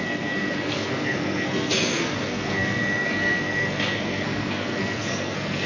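Steady machinery hum and hiss of an indoor market hall, with a thin high whine held throughout and a couple of faint knocks about two and four seconds in.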